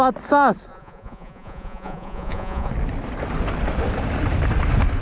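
A rider's two short shouts near the start, then a rush of wind on the camera mic mixed with mountain-bike tyres rolling over a dirt and rock trail, growing steadily louder as the bike gathers speed downhill.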